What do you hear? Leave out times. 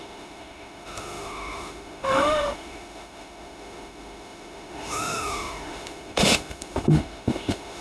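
29-day-old kittens mewing a few times in thin, high calls.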